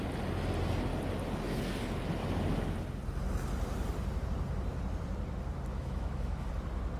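Wind rumbling on the microphone over a steady hiss of outdoor ambience; the ambience drops to a quieter hiss about two and a half seconds in.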